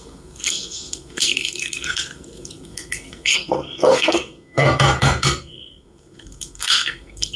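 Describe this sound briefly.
Eggs being cracked against a glass bowl: groups of sharp taps and crackling shell as each egg is broken open, several times over with short pauses between.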